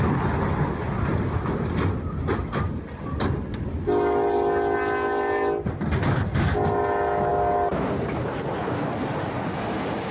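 Freight train colliding with a tractor-trailer at a road crossing: clattering and crunching knocks, then the locomotive's air horn sounding two long blasts. A steady rushing noise follows.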